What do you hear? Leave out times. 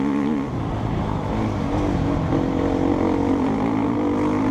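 KTM EXC-F 250's single-cylinder four-stroke engine under way on a dirt track, its pitch rising and falling over and over as the throttle is opened and closed, heard from the rider's helmet camera.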